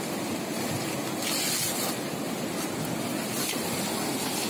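Steady rushing of a fast-flowing, flooded river. A brief louder rustle comes about one and a half seconds in, and a sharp tick follows a couple of seconds later.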